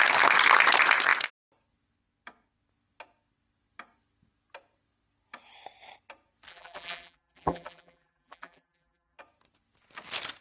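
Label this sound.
applause, newspaper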